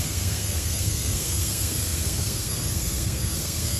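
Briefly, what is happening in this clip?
Gravity-feed spray gun hissing steadily as it sprays primer onto a truck cab, swelling and fading with each pass, over a steady low rumble.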